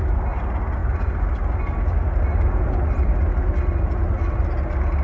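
Wind rumbling on the microphone over a steady, distant engine hum.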